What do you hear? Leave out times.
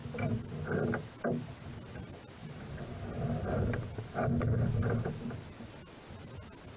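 Handling sounds of a spinning rod and reel in a canoe: rustling, knocks and clicks as the line is rigged and a cast is made.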